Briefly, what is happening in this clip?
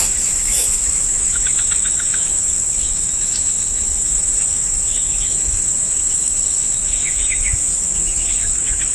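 Steady high-pitched drone of insects.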